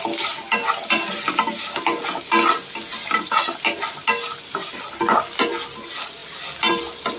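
Wooden spatula stirring and scraping chopped beans, onions and green chillies frying in oil in a non-stick pan, in many irregular strokes over a light sizzle.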